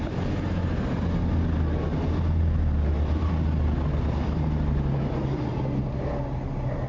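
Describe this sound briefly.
CrossCountry Voyager diesel multiple unit passing close by.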